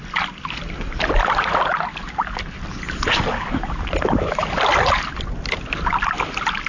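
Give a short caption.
Water splashing and lapping.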